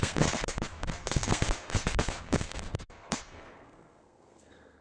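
Firecrackers going off in a rapid, crackling series of sharp bangs that stops about three seconds in, followed by one last bang and a fading echo. A single sharp bang comes right at the end.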